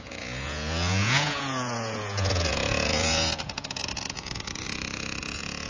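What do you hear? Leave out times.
Sport motorcycle engine revved hard and let fall again and again as the rider holds wheelies, the pitch rising and falling with each twist of the throttle.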